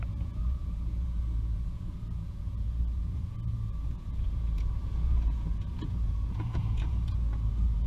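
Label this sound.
boat engine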